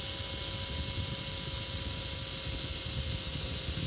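Makita 18V cordless drill running steadily at full speed, its 3/16-inch bit boring through clamped aluminum plates. The high motor whine holds one steady pitch.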